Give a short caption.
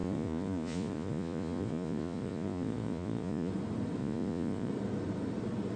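ProTemp Sun-Stream PT-70-SS 70,000 BTU radiant kerosene heater running: a steady whir from its fan and burner.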